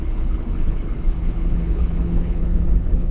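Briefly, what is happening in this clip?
Car engine under acceleration, heard from inside the cabin, its pitch climbing steadily.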